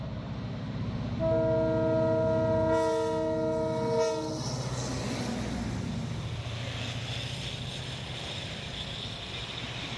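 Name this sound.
freight train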